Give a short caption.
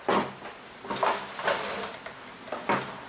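Clicks and clunks from the bevel lock paddle lever of a Milwaukee 6955-20 sliding compound miter saw being moved between its lock, detent and free-bevel positions. There are about half a dozen irregular knocks.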